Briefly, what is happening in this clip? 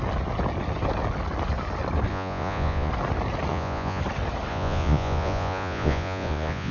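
Wind rushing over the microphone aboard a boat.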